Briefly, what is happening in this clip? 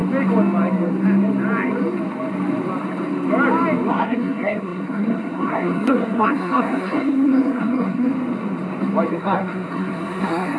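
A motorboat engine running steadily with a low hum, with indistinct voices talking over it.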